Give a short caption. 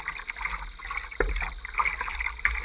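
Water splashing and sloshing against a surfboard as it is paddled, heard close from a camera on the board's nose.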